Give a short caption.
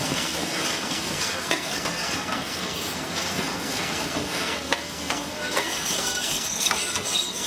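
Hydraulic demolition excavator with a crusher attachment biting into reinforced concrete, with steel rebar scraping, screeching and clinking over the running machine.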